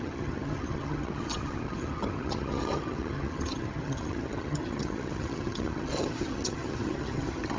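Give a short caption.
Close-miked eating of kimchi ramen noodles: chewing, biting and many sharp wet mouth clicks, with a sip from a spoon, over a steady faint hum.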